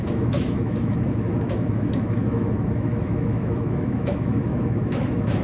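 Steady low room hum with a few light clicks and rustles from something small being handled; the loudest click comes about half a second in.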